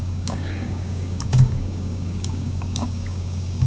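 Computer keyboard keys tapped a few at a time, about six scattered clicks, while numbers are typed in. A steady low hum runs underneath.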